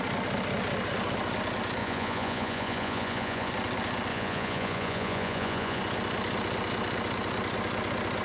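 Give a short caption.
Cummins QSM11 marine inline-six diesel engine running steadily at one speed, close up, with no rise or fall in revs.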